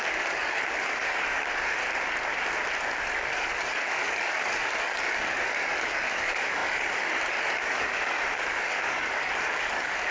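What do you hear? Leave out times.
A large audience applauding.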